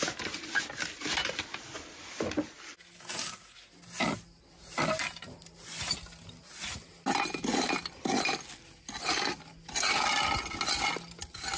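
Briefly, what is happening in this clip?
A hand tool scraping and brushing loose old cement from the base of a masonry chimney where it meets clay roof tiles. It is an irregular run of short, gritty scrapes, with hard clinks of bits of tile and stone among them.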